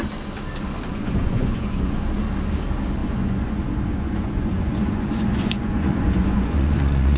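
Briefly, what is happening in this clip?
Mercedes-Benz O-500M coach's diesel engine running under way, heard from the driver's end of the bus along with road and body noise.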